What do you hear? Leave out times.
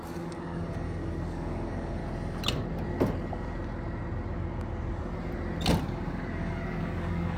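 Cummins diesel engine of a Ford F-750 utility truck idling steadily, with several sharp metal clicks and knocks as the utility body's compartment doors and latches are handled.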